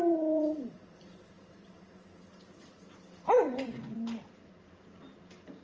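A Samoyed howling twice: a call in the first second that rises and then holds steady, and a shorter call about three and a half seconds in that slides down in pitch.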